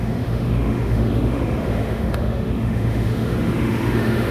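A circuit breaker snaps on, and about two seconds later there is another click as the walk-in cooler's Tecumseh condensing unit starts up after its repair. Its reciprocating compressor and fan then run with a steady hum over the hum of other rooftop equipment.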